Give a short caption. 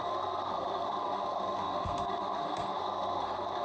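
Steady engine idle sound from a scale RC truck's sound module, with faint scattered ticks.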